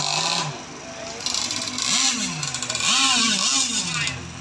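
Small gasoline engine of a radio-controlled racing boat running high, easing off about half a second in, then revved up and down about three times in short blips before dropping back.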